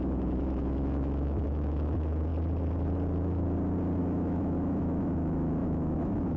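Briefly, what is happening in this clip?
Truck engine running loud.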